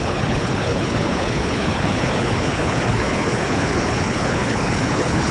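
Niagara Falls: a steady, even rush of falling water.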